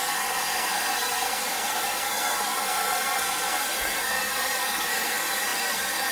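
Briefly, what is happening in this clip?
Hairdryer running steadily, blowing air onto a diamond-painting canvas to heat it and ease out creases.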